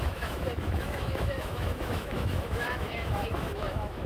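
Low, uneven rumble of wind and jostling on a phone microphone carried on horseback, with faint distant voices now and then.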